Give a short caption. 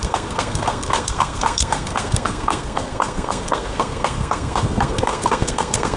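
Horse's hooves clip-clopping on a hard road under a rider, a quick, even rhythm of hoofbeats that keeps up without a break.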